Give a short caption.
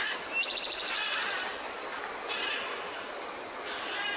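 Birds calling: scattered short chirps and brief whistled notes that curve up and down.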